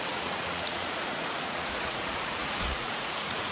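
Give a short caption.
Shallow mountain creek rushing over rocks: a steady rush of water.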